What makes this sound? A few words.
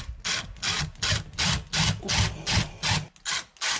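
cordless drill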